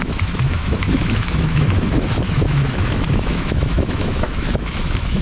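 Mountain bike being ridden over a dirt trail, with wind buffeting the microphone in a steady, heavy low rumble. Small clicks and rattles run through it.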